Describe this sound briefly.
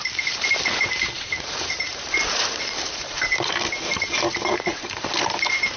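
Dry bracken rustling and crackling as a hunter and his English setters push through it, over the repeated tinkle of a small bell.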